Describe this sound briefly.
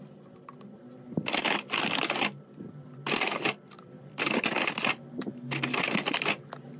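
Handling of a clear plastic bag and small plastic slime tubs: bouts of rapid crinkling and clicking.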